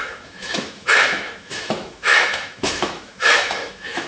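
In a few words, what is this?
breathing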